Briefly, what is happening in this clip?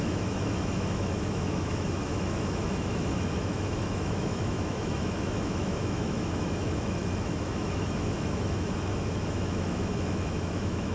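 Single-engine Robin light aircraft in cruise flight, heard from inside the cockpit: a steady, unchanging drone of piston engine and propeller.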